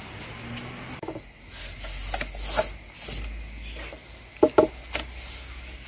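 Soft rustling and light handling noises as thin sheets of rolled dough are buttered and lifted on a wooden board, with two sharp clicks close together about three-quarters of the way through.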